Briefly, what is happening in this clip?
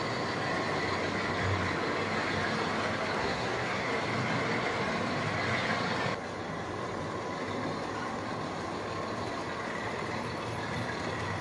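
Electric model trains running on track: a steady rumble and clatter of wheels on rails with motor hum.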